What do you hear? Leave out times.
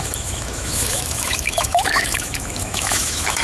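Hands kneading a damp, crumbly fish-bait mixture in a stainless steel bowl, giving irregular short crunching and scraping sounds.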